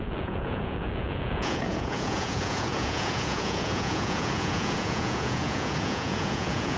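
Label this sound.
waterfall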